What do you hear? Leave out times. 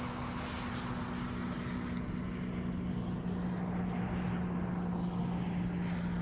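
A steady engine drone with a few scattered sharp clicks.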